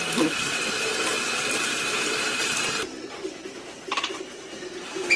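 Kitchen faucet running and splashing onto a head of hair in a stainless steel sink as hair dye is rinsed out. The water stops abruptly about three seconds in, leaving a few faint clicks.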